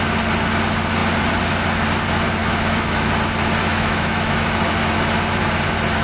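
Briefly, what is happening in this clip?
Perkins diesel generator set running steadily, a constant, even engine hum.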